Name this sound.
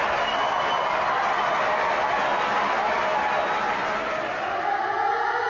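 siren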